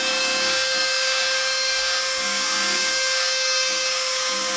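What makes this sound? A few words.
rotary tool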